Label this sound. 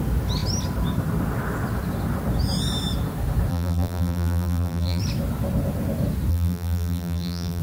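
bird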